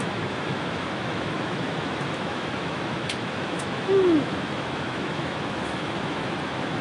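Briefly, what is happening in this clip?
Steady rushing of running water, with a few faint clicks of a chef's knife cutting through steak onto a wooden board.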